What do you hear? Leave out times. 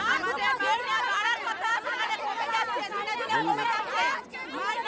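A crowd of women shouting and talking over one another at once, several loud voices overlapping without pause: protesters airing their grievances together.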